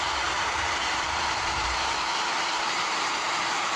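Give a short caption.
Handheld hair dryer blowing hot air steadily on the edge of fresh window tint film to shrink it in place.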